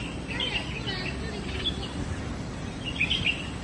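Birds chirping: several short high twittering phrases, the most at about three and a half seconds in, over a low steady background noise.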